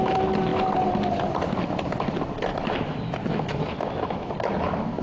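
Skateboard clatter: a dense, irregular run of clicks and knocks from the board and wheels, growing somewhat quieter in the second half.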